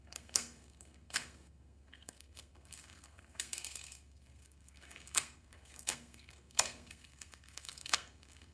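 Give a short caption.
Clear glitter slime mixed with clay and beads being kneaded and squeezed by hand, making irregular sticky pops and crackling clicks.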